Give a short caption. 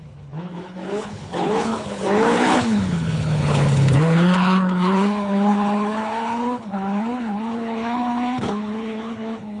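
Rally car engines revving hard through the gears on a gravel stage, the pitch climbing and dropping back with each shift. Three cars swell up loudly as they pass.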